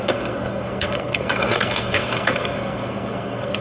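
Typing on a computer keyboard: an irregular run of keystrokes entering a short command, with a few louder taps about halfway through.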